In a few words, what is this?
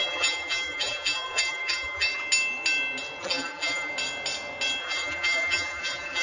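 railroad bell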